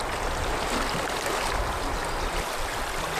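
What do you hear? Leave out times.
Swift river current rushing around wading legs.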